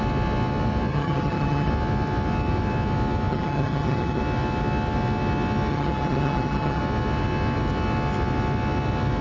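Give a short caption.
Airbus A320's jet engines at high power during takeoff and climb, heard inside the cabin.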